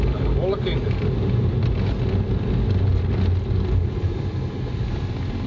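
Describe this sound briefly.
Van engine and tyre noise heard from inside the cabin while driving on a packed-snow road. The engine note rises and falls slowly as the speed changes.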